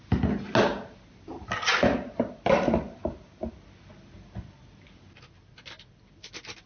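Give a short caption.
Rusty hand saw being set into an empty plastic tub.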